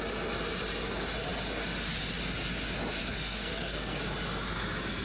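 Grit-blasting nozzle running continuously: a loud, steady rush of compressed air and abrasive striking the steel truck frame, stripping paint and rust to bare metal.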